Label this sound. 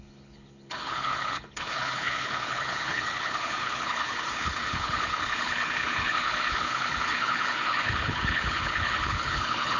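ATV engine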